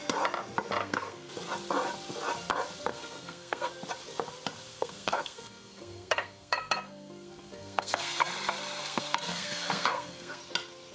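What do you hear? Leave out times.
Wooden spatula stirring and scraping chopped shallots and garlic frying in a nonstick pan, with a light sizzle and frequent clicks of the spatula on the pan and bowls.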